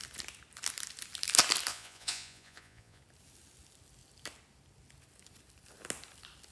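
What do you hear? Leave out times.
Thin plastic wrapper crinkling and tearing as it is peeled off a lump of modeling clay.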